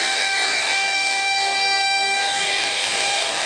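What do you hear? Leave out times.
Compact DeWalt router running steadily at full speed while it routes a slot in a board, a high motor whine over the hiss of the cut.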